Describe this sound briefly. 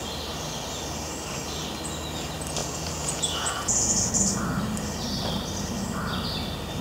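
Small wild birds chirping and calling in the background.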